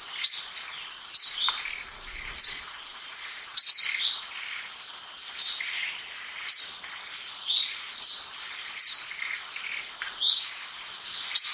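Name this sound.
bird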